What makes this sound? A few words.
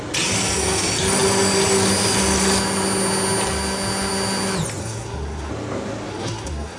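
immersion blender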